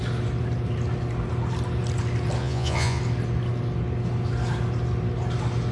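Churning water in a swim spa as a swimmer strokes against the current, with soft splashes over a steady low hum.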